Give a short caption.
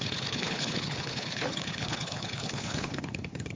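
Motorcycle engine running loud through twin stacked exhaust pipes, its note changing several times.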